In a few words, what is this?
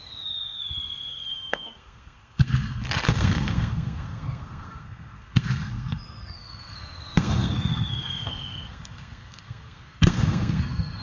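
fireworks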